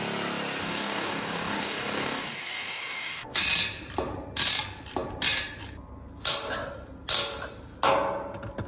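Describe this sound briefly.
A hammer drill runs steadily with a motor whine while boring into a concrete floor.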